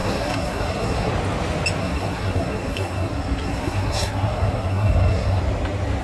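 Steady low rumble and murmur of a busy exhibition hall with distant voices, heard from inside a parked camper van, with a few light clicks and knocks and a short hiss about three and a half seconds in.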